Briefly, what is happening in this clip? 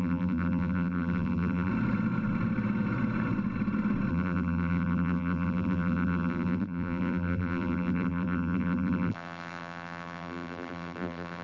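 Riding lawn tractor's engine running steadily under load while it pulls a trailer of wood chips, heard close up from on the machine.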